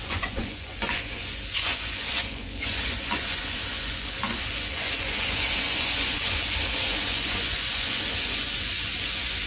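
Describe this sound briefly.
Moose steaks sizzling as they sear to a crust in a nonstick frying pan.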